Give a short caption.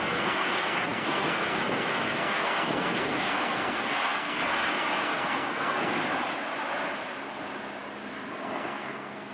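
Airbus A400M's four turboprop engines and eight-bladed propellers growing louder as it passes close overhead.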